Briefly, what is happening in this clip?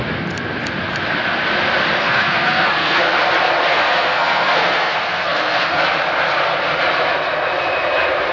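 Airbus A330-243 MRTT's twin Rolls-Royce Trent 772B turbofans at takeoff thrust during the takeoff roll.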